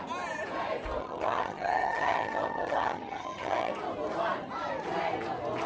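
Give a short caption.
Concert audience cheering and shouting, many voices at once.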